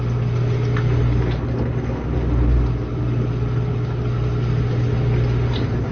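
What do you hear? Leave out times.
Cats licking pumpkin puree off a plastic spoon: faint small wet clicks over a steady low hum, with a few soft low thumps.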